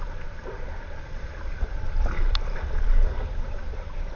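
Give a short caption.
Muffled pool water heard through a camera's waterproof housing as it is dipped in and out: water sloshing and gurgling, with many sharp clicks and knocks against the housing and a low rumble.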